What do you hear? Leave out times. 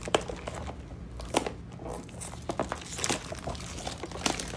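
Packaging of a Funko Mystery Mini blind box being torn open and its foil bag crinkled by hand. The crinkling is irregular, with scattered sharp snaps.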